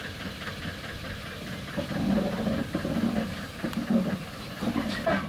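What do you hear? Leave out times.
Henschel Monta narrow-gauge steam locomotive moving slowly, with scattered knocks and clanks from its running gear and wheels on the track.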